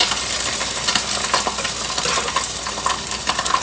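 Eggs sizzling as they fry in a pan, with scattered light taps and scrapes of a utensil against the pan while a bit of eggshell is fished out.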